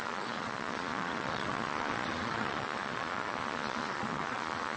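Steady rushing vehicle noise, with a few faint high chirps.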